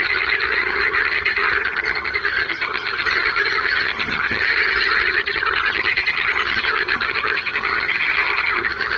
Groß Neuendorf, Oder - auf dem Deich / on the dike
water rising, meadows will soon be flooded, many frogs, people picknicking nearby
23 May 2010, 12:55